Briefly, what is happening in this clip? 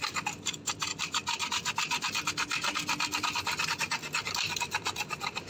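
Hand-twisted salt grinder crushing pink salt crystals.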